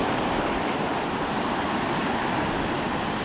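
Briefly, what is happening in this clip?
Surf and whitewash washing over a shallow reef, with wind on the microphone: a steady rushing.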